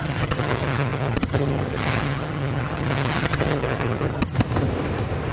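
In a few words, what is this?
fireworks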